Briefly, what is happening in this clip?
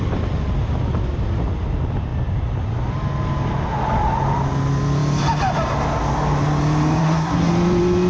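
Car engine heard onboard at track speed over heavy road and wind noise.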